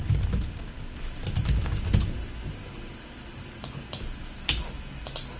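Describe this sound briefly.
Computer keyboard typing and mouse clicks: faint, irregular keystrokes, with a few soft low thumps among them.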